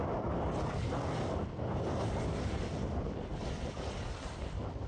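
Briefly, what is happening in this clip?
Wind buffeting the microphone over the rush and slap of choppy water against a small open boat under way.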